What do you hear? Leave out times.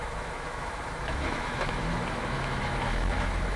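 Car engine and road noise heard from inside the cabin through a dashcam microphone: a loud, steady low rumble.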